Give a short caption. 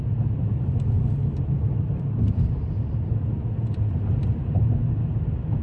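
Car driving along town streets, heard from inside the cabin: steady, low-pitched engine and road noise.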